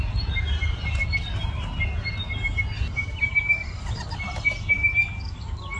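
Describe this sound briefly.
A bird calling over and over.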